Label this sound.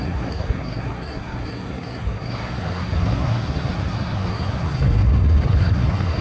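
cricket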